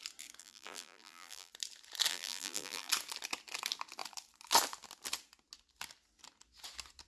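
Foil booster-pack wrapper crinkling and tearing as it is pulled open by hand, with a sharp crackle about five seconds in, the loudest moment; a few light clicks follow.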